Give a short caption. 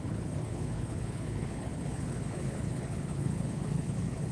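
Steady low outdoor rumble with a faint hiss, unchanging throughout, with no distinct event standing out.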